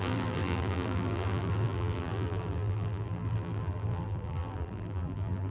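Loud, steady low rumble with a hiss on top; the hiss fades away over the last few seconds while the rumble carries on.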